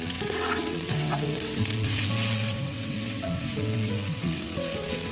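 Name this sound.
frying pan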